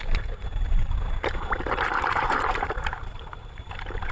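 Sand rustling and trickling as hands dig through a toy dump truck's load of sand, with a few light clicks, strongest about two seconds in.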